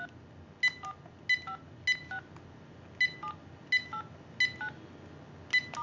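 Touch-tone dialing on a GE 6.0 Design cordless handset, heard through an amplified pickup on its earpiece: about nine keypresses in a row, each a short beep followed by a brief two-tone DTMF tone whose pitch pair changes from digit to digit.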